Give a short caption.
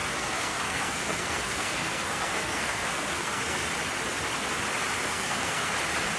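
Steady hiss of falling water, even and unbroken throughout.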